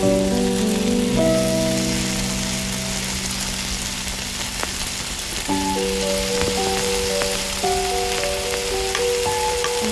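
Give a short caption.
Quail eggs sizzling in hot oil in a miniature iron kadai.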